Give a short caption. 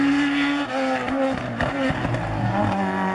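Rally-prepared hatchback engines, Peugeot 205s among them, revving hard through tight hillclimb corners. The pitch climbs and drops over and over with lifts and gear changes, with some tyre squeal. The sound cuts abruptly several times from one car to the next.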